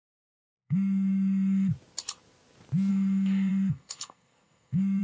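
Mobile phone vibrating with an incoming call: three buzzes, each about a second long, about two seconds apart, each spinning up at the start and winding down at the end.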